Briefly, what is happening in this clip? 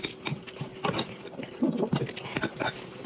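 Chewing and lip-smacking on mouthfuls of flaky chicken-curry puff pastry, with light clicks of a knife and fork against the plate.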